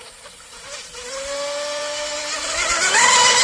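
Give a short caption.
Brushless electric motor of an RC outrigger hydroplane boat whining on a high-speed pass. The whine starts faint and climbs in pitch.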